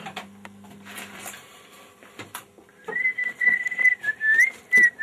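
A person whistling a few held notes, with a small up-and-down bend in the middle, starting about three seconds in. Before it, light clicks and knocks, and a low steady hum that stops about one and a half seconds in.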